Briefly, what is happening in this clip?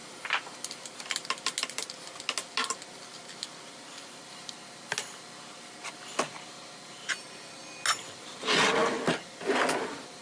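Small objects being handled and set down on a wooden desk: irregular clicks and knocks.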